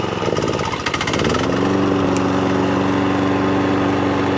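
John Deere walk-behind lawn mower's petrol engine running, warmed up after about five minutes. It runs unevenly for a moment, then its speed rises about one and a half seconds in and holds steady.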